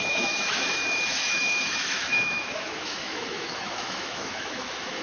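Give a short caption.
Automatic paint-roller capping machine running: a steady mechanical noise from the chain conveyor line, with a few small clicks.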